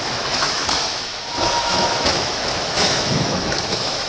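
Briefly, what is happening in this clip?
Skate wheels rolling on a vert ramp: a steady rumble broken by several sharp clicks and knocks as the wheels hit the ramp and coping.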